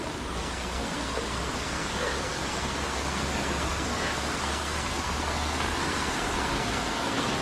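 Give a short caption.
Steady rush of running water at the thermal spring pools, growing slightly louder.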